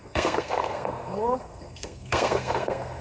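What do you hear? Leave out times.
Over-and-under shotgun fired at clay targets in three pairs of shots.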